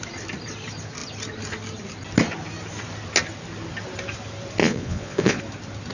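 A few scattered, faint clicks and light knocks from a bicycle tyre being pressed back onto its steel rim by hand. The sharpest click comes about two and a half seconds in, and a low steady hum sits underneath.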